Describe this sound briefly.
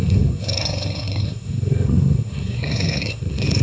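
F2 Savannah cat purring loudly while being scratched under the chin, a contented purr.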